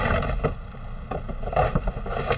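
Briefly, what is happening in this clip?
Clear plastic bag holding plastic model-kit sprues crinkling and rustling as it is pulled out of a cardboard box and set down, with several sharp knocks and taps of the box and parts.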